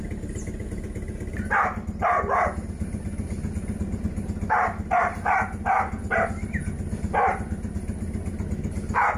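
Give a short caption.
Dog barking in short bouts, about thirteen sharp barks in all, over a steady low engine hum.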